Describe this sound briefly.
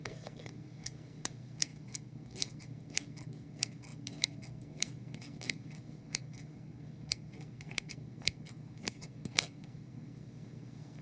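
Haircutting scissors snipping close to the microphone.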